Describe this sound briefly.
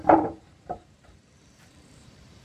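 Loose wooden boards knocking and clattering as they are picked up and set down: a few light knocks.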